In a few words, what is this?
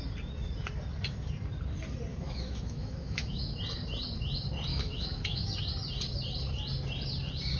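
chirping call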